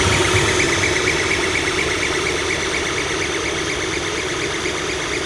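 Creality CR-8 3D printer running mid-print: its fans whir steadily under a faint, fast and regular pulsing whine.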